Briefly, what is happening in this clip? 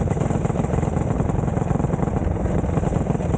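Dirt-track race car's engine running hard at racing speed around a dirt oval, heard from an onboard camera close behind the driver, loud and steady throughout.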